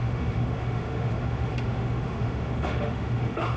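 Steady low background hum, with a faint click and brief murmurs of voices near the end.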